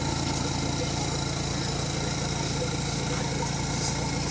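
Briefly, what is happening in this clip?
Steady mechanical hum with a faint hiss from running aquarium equipment, even throughout with no changes.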